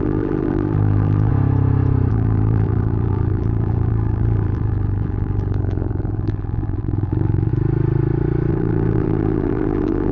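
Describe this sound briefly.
Mitt 278 125cc scrambler motorcycle engine running under way, revs rising and falling as the throttle is worked.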